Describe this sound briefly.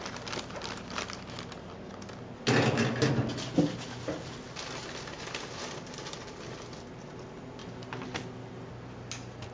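Paper crinkling and rustling in irregular bursts as burgers are handled into paper sleeves.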